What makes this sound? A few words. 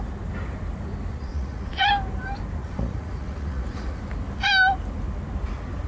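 cat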